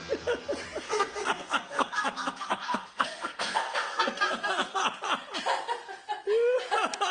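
Hearty laughter in quick repeated bursts, with one longer rising cry about six and a half seconds in.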